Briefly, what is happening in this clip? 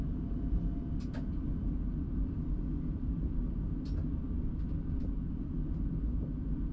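Siemens Combino tram heard from the driver's cab: a steady low rumble with a few sharp clicks scattered through it.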